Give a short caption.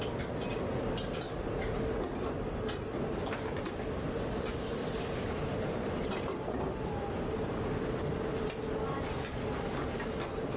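Metal ladle scraping and clicking against a steel wok while pad thai is folded into a thin egg wrap over a gas burner, with food sizzling and a steady hum underneath.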